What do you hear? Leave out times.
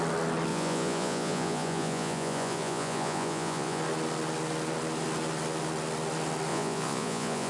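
Airboat's engine and caged air propeller running at speed, a loud steady drone with a strong low hum.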